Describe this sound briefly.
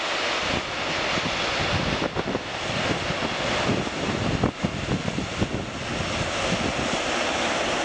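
Long freight train of loaded open wagons rolling past at speed, a steady rushing rumble of steel wheels on the rails with faint scattered knocks.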